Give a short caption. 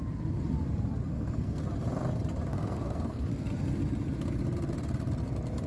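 Engines of a long procession of motorcycles running loudly as they ride past.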